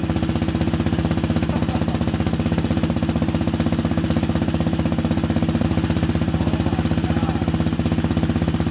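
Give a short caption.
Yamaha Raptor 700's single-cylinder four-stroke engine running through a new Big Gun EVO R dual exhaust on its first start, idling steady with a deep, throaty note.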